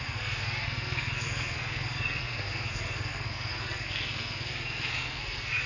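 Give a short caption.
Outdoor ambience: a steady insect drone over a low rumble.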